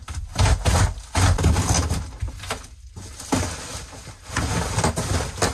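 Carpet being ripped up off a plywood floor by hand: irregular tearing, scraping and rustling, with dull thumps as it is pulled back.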